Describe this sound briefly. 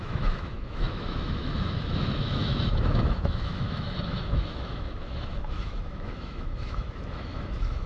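Wind buffeting the microphone over rushing surf and whitewater splashing around a stand-up paddleboard being paddled out through breaking waves.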